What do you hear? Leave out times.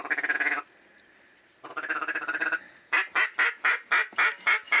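Hand-blown duck calls sounding long runs of rapid quacks and fast chatter, broken by short pauses, as hunters call circling ducks in to the decoys.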